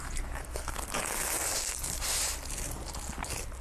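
Close-miked biting and chewing of a batter-fried cheese corn dog: crackly, crunchy mouth noises, busiest in the middle.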